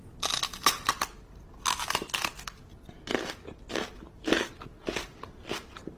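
Crunching, munching noises of a person pretending to chew on a dog's snout, coming in bursts that grow shorter and quicker near the end.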